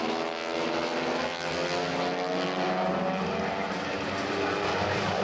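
Four North American T-6 Texans' 600-horsepower Pratt & Whitney R-1340 nine-cylinder radial engines and propellers flying past together in formation. It is a steady, loud drone of overlapping engine tones. The propeller tips run near the speed of sound, which gives the T-6 its loud, loud noise.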